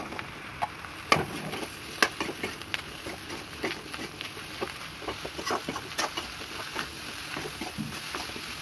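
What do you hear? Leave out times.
A metal slotted spoon scraping and clinking against a steel kadai while onions and sliced okra fry in hot oil, with a steady sizzle.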